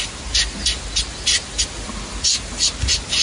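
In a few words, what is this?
sponge dauber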